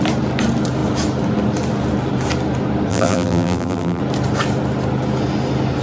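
Cardboard shipping box being pulled and torn open by hand: scattered crackles, rustles and clicks, with one sharper crack a little past the middle, over a steady low hum.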